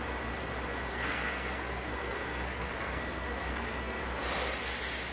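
Electric-motor hydraulic power pack running a hydraulic pusher, giving a steady low hum with a thin whine. There is a short hiss about a second in, and a louder, higher hiss lasting about a second near the end.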